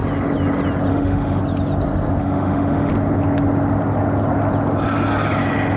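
Boat's outboard motor running steadily at trolling speed, a constant low hum. A faint run of short high chirps comes about two seconds in.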